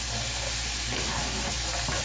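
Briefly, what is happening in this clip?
Crab pieces sizzling in a hot frying pan while a wooden spoon stirs and turns them, with a steady hiss and scattered sharp knocks and clicks of shells and spoon against the pan.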